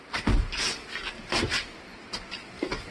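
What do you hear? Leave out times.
A kitten's paws thumping and scuffling on a wooden floor as it pounces and runs.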